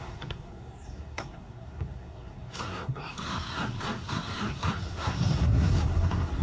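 Yanmar marine diesel engine cranking on its starter for about four seconds, growing heavier and loudest near the end as it begins to fire, just after air was bled from the fuel system. Before the cranking there is a faint steady tone and a single click.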